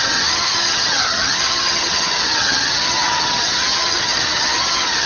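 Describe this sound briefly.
Tiny whoop FPV drone's brushless motors and propellers whining loudly and steadily, the pitch wavering up and down as the throttle changes.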